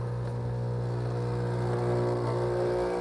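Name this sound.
espresso machine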